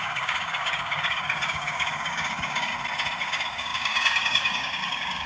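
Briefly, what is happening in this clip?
OO gauge model diesel locomotive's sound decoder playing a diesel engine running sound through its small speaker as the model moves along the track.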